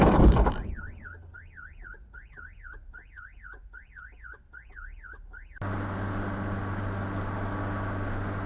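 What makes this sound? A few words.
car crash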